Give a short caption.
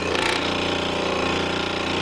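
Scroll saw running with a steady, even hum as its reciprocating blade makes relief cuts into a cherry board.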